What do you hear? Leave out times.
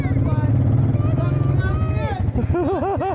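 Four-wheeler (ATV) engine running steadily close by, a low rumble under the whole stretch, with people's voices calling out over it a few times.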